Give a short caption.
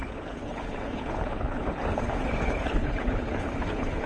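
Wind buffeting the microphone and tyre noise of an e-bike riding downhill.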